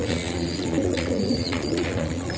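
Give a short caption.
Domestic pigeon cooing, low coos repeating throughout, with a few faint clicks.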